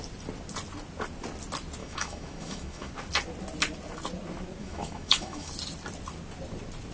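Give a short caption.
Close-miked chewing and lip smacking from someone eating rice and chicken with his fingers.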